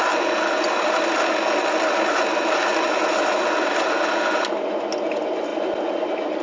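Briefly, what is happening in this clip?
Bench drill press running with an abrasive attachment in its chuck while a steel ball-peen hammer head is held against it: a steady rough scraping as rust is ground off the head.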